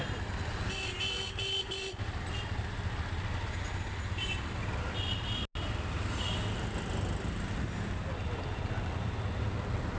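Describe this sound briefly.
Busy street traffic: a steady low engine rumble from CNG auto-rickshaws and other vehicles, with short horn toots sounding again and again.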